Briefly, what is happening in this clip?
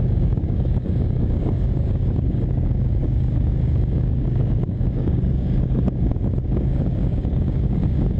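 Indian motorcycle's V-twin engine running steadily at cruising speed, heard from the rider's position with wind noise on the microphone.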